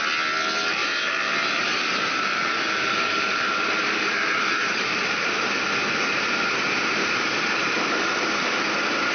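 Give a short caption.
Motorcycle engine pulling under acceleration at highway speed, its note rising slowly through most of the stretch, under heavy, steady wind rush on the microphone.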